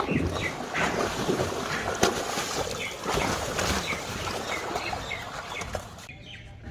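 Water splashing and slapping as a big fish caught in a cast net thrashes against a wooden boat deck, with short bird chirps repeating over it. The splashing dies down sharply near the end.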